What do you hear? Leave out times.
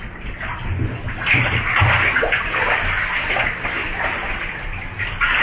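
Bathwater sloshing and splashing as a fully clothed person shifts about and gets up in a filled bathtub.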